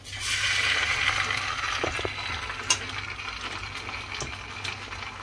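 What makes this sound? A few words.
frying fish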